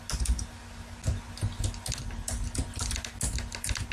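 Typing on a computer keyboard: quick, irregular keystrokes.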